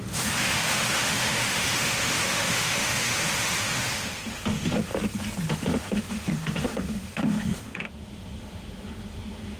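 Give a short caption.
Spices sizzling in hot oil in a large aluminium pot as they go into the tadka, the hiss swelling in strong surges.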